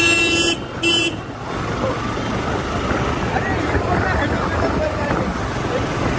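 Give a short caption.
Motorcycle riding in road traffic, with steady engine and wind noise.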